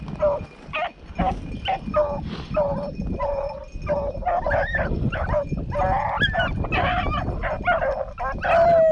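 A pack of rabbit hounds baying on a rabbit's trail: rapid, overlapping barks and yips, with one longer drawn-out howl near the end.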